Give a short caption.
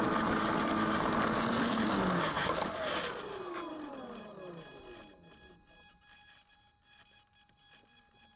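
A model plane's electric motor and propeller hum steadily under heavy rushing noise on the onboard microphone as the plane touches down in grass.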